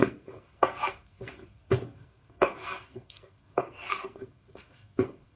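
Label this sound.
knife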